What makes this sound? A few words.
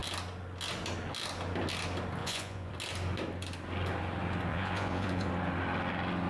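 ratcheting wrench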